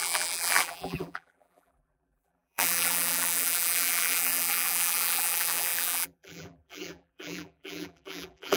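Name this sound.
cordless drill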